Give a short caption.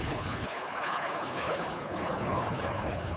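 Airbus A320-family airliner's twin jet engines on final approach, gear down, passing close.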